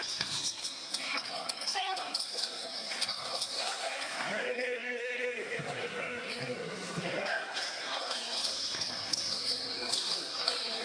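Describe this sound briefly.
Live gym sound of a basketball game: the ball bouncing on the hardwood, sneakers squeaking and spectators' voices echoing in the hall.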